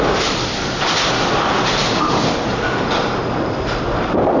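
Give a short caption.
Candlepin bowling alley.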